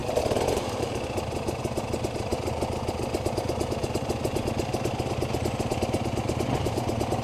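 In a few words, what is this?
dirt bike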